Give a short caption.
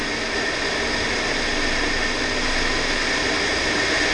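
Honda Civic's B18C4 1.8-litre four-cylinder engine running at speed on track, mostly buried under steady wind and tyre-on-road rush, heard from a camera mounted on the outside of the car by the front wheel.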